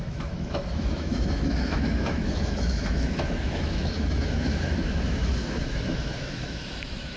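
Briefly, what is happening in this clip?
Tatra T3 trams running on the rails.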